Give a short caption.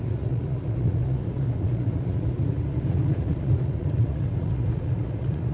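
Steady low drone of a Volkswagen Golf IV driving on a snow-covered road, heard from inside the cabin: engine and road rumble at an even speed.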